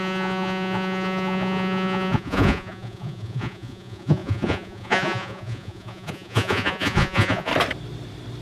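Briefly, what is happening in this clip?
A small appliance motor hums steadily.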